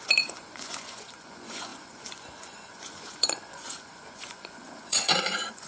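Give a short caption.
Metal spoon scraping seeds and soft baked pulp out of a spaghetti squash half, with a few light clinks of the spoon against a plate.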